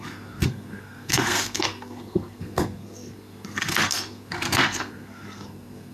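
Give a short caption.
Kitchen knife chopping peeled raw potatoes into chunks on a plastic cutting board.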